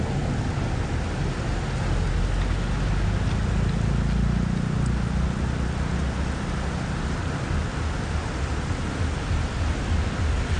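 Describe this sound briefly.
Heavy rain falling on a flooded road, a steady hiss, with the rumble of traffic driving through the water swelling and fading underneath.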